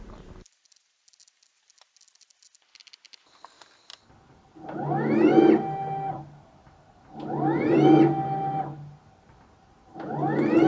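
New stepper motors on an EMCO PC Turn 50 CNC lathe driving its axes in three short jogged moves, after a few nearly silent seconds. Each move is a whine that rises in pitch as the motor speeds up, holds briefly, then stops. The running is rough because the stepper drivers are still set to full step.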